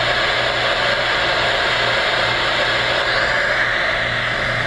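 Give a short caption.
Homedics SoundSpa sound machine playing its white noise setting through its small speaker: a steady, even hiss.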